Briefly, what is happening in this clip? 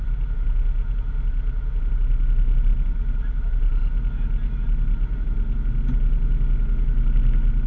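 Can-Am ATV engine idling steadily with a low, even rumble and a faint steady whine above it.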